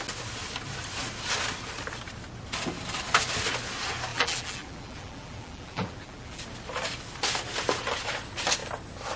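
Rustling and soft, irregular knocks of objects being handled, like doors or cupboards opening and closing, over a low steady hum.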